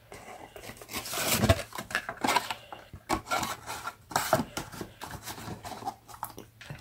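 Card and paper rustling and scraping in irregular bursts as the pieces are handled, with a few light clicks.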